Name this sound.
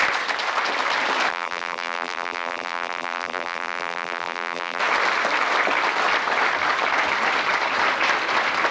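audience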